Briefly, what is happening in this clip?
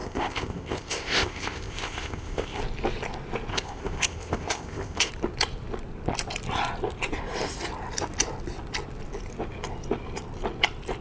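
Close-miked eating sounds: biting into and chewing ring sausage with raw garlic, with wet mouth noises and crunching, and many quick clicks throughout.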